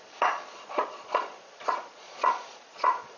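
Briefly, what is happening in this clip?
Chef's knife dicing a red bell pepper on a wooden butcher-block cutting board.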